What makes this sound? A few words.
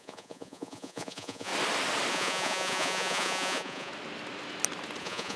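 footsteps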